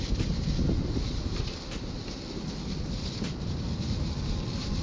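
Wind buffeting the action camera's microphone, heavier for the first second and a half or so, then steadier, with a few faint clicks.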